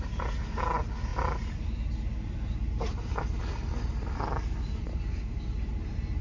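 Raccoon giving several short, high chirring calls, over the steady low rumble of a vehicle's cabin.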